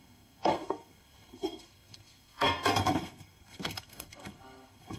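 A drinking glass and cup knocked and set down on the coffee machine's metal drip tray: one sharp clink about half a second in, a louder cluster of clinks and knocks near the middle, then a few light taps.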